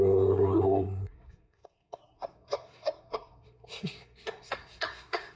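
A domestic cat's long meow, falling in pitch, which ends about a second in. After a pause comes a person's stifled, breathy laughter in short puffs, about three a second, louder near the end.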